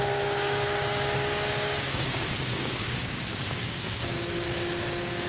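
Sport motorcycle cruising at steady highway speed, heard through heavy wind noise on the microphone. A steady engine hum fades a little past one and a half seconds in and returns at a slightly lower pitch near the end.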